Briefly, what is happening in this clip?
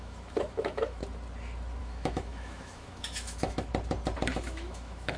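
Plastic measuring jug and spatula being handled: a scattering of light clicks, taps and knocks, with a steady low hum underneath.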